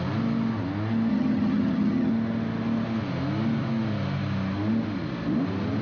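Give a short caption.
Car engine held at high revs during a tyre-smoking burnout.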